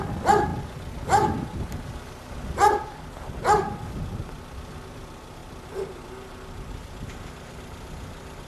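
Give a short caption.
A dog barking repeatedly: about fifteen short barks at uneven intervals, often in quick pairs.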